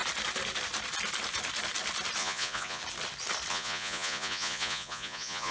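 A hand swishing and scrubbing through thick soap foam and water in a plastic basin: a dense run of small wet clicks and splashes, the lather of a homemade liquid laundry soap being worked up.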